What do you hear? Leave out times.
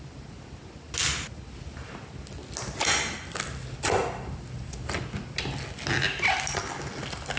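Slime being squished and kneaded by hand in a glass bowl: irregular wet clicks, pops and crackles as it is pressed and pulled.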